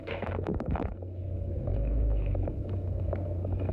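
Low, steady rumble of a car on the road, heard from inside the cabin, with a short burst of knocks and rustling in the first second and a few light clicks after.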